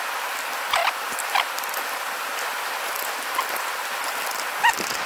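Mountain stream water rushing steadily, with a few brief high chirps over it.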